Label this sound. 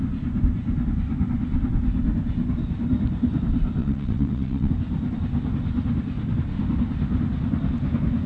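steam train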